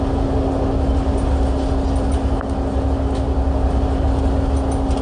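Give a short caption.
Bus cruising at highway speed, heard from inside the cabin: a steady low rumble of engine and road noise with a constant hum, and a few light rattles.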